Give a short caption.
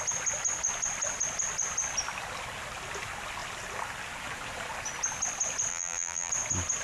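Steady trickling of a stream.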